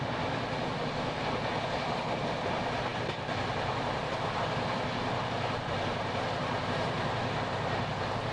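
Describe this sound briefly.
Steady, loud running noise of the Sealdah Duronto Express at speed, heard from an open coach door: wheels rolling on the rails mixed with rushing wind.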